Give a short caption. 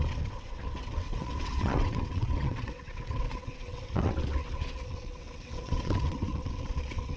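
Mountain bike descending a rough dirt trail at speed: tyres running over dirt and leaf litter, with wind rumbling on the microphone.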